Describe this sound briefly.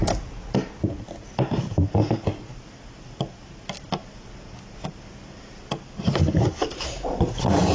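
Embroidery needle and green embroidery thread being worked through fabric stretched in a hoop.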